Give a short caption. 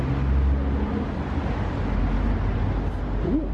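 Street traffic: a car driving past close by.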